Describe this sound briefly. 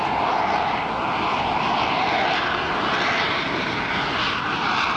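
Blue Angels F/A-18 Hornet jets flying past low, their twin jet engines a loud, continuous roar.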